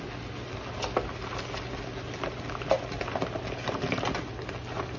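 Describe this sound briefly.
Soy-and-sake sauce simmering in a cast iron skillet, bubbling softly over a steady low hum, with scattered splats and clicks as sliced vegetables drop into the pan and are moved around with metal tongs.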